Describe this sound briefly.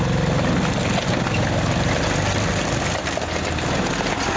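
Small engine of an Argo 6x6 amphibious ATV running hard as it churns through mud on chained tires, with a rattling low rumble.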